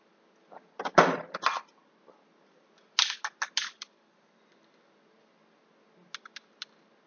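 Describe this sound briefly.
Irregular sharp clicks, clinks and knocks of hard objects being handled, in a few short clusters.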